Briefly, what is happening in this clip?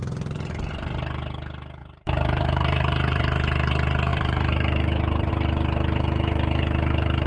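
Outrigger fishing boat's engine running steadily, heard on board.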